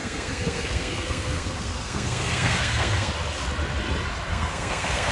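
Wind buffeting the microphone with a low rumble while riding an e-bike along the road, a rushing hiss swelling twice, about two and a half seconds in and again near the end.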